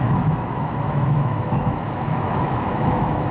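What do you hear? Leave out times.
Hong Kong Light Rail Phase I car running along the track, heard from on board: a steady low rumble of wheels and running gear with an even electrical hum.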